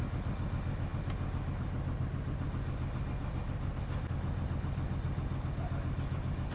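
Fishing boat's engine idling steadily, a constant low hum, with a few faint clicks over it.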